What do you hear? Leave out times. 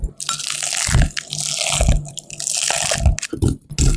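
A run of kitchen food-preparation sounds: sharp knocks and clicks of utensils on bowls and boards, with water.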